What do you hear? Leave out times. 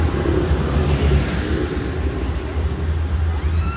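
Diesel tractors driving past close by, a heavy low engine rumble that swells as each one passes.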